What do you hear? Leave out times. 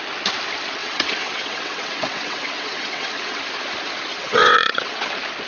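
Creek water rushing steadily through a breach in a beaver dam.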